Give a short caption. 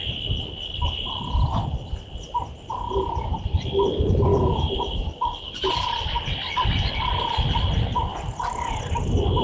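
Bush ambience: a steady high insect drone with a faster buzzing insect above it, and birds chirping.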